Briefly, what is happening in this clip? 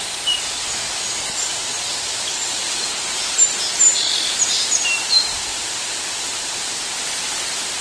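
Steady rush of river water at the rapids.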